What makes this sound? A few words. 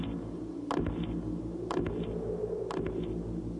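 footsteps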